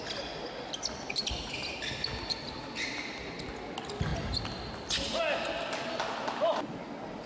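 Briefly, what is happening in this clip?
Table tennis rallies: the ball clicks sharply and irregularly off bats and table.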